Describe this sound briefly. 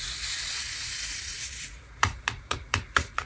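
A faint hiss.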